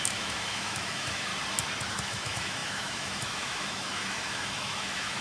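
Steady hiss with a faint low hum: the background noise of the narration's recording. Two faint clicks come about a quarter second and nearly two seconds in.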